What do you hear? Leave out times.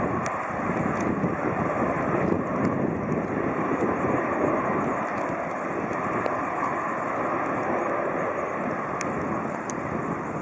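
Airbus A319 jet engines running with a steady roar as the airliner rolls out and slows on the runway after touchdown.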